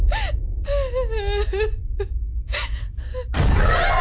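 A frightened woman gasping and whimpering over a steady low rumbling film-score drone. A sudden loud burst of noise comes near the end.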